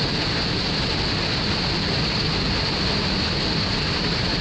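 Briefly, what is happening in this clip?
Waterfall of a stream swollen after a typhoon, pouring into its plunge pool and onto a person standing beneath it: a loud, steady rush of water.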